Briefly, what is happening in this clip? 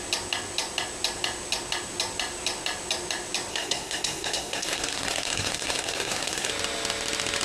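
Airbrush robot spraying a halftone picture dot by dot.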